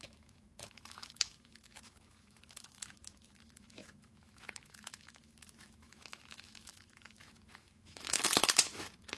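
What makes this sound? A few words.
slime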